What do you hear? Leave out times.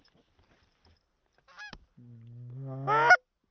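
Canada goose honks: a few short scattered calls.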